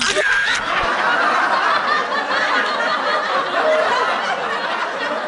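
Laughter from many voices at once, a comedy laugh track, steady throughout and opening with a brief sharp noise.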